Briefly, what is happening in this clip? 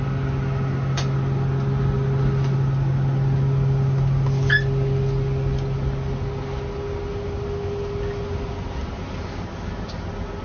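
Cabin noise inside a moving Class 175 diesel multiple unit: a steady low rumble from the wheels on the rails and the underfloor diesel engine.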